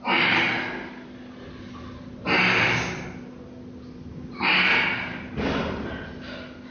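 A man breathing out hard with each press of a pair of 20 kg dumbbells on an incline bench. There are three strong exhalations about two seconds apart and a softer one near the end: the effort breath of heavy lifting.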